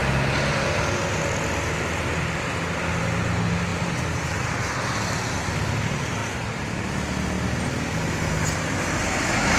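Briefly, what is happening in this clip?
Light trucks and motorbikes passing one after another on a road, engines humming and tyres hissing.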